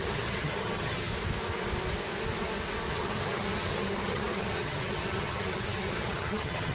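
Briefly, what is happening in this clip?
Honey bee swarm buzzing steadily at close range as the bees crowd into a hive box, with irregular low rumbles on the microphone.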